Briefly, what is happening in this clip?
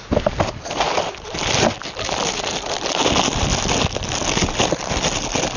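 Plastic bag crinkling and rustling as gloved hands open and handle a bag of raw meat and bones.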